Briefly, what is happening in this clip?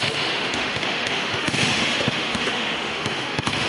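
A basketball bouncing on a tiled floor: a string of sharp, irregular impacts over steady background noise.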